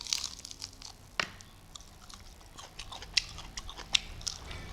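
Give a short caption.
Close-miked chewing of fried chicken wings and rice.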